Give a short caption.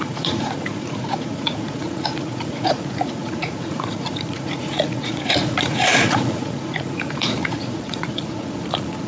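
Dog chewing a rawhide strip.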